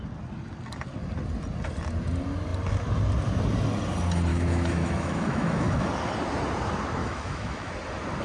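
Road traffic heard from a moving bicycle: a motor vehicle's engine hum swells and fades in the middle, over a steady wash of traffic and wind noise, with a few sharp ticks.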